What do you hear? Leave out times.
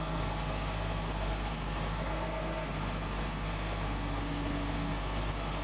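International 4300 rollback's diesel engine running steadily at idle while it drives the hydraulics that bring the Jerr-Dan bed back down flat.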